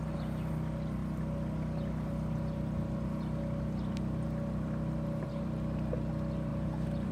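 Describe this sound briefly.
Steady low mechanical hum of a running motor, holding several even pitches without change.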